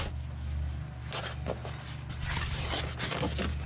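A sheet of corrugated cardboard laid over worm bin bedding and pressed flat by hand: a burst of rustling at the start, then a few brief scrapes and rustles, over a steady low hum.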